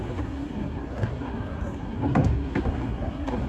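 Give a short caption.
Mack LR garbage truck with a Labrie Automizer automated side loader pulling up and stopping. Its diesel engine rises and falls in pitch.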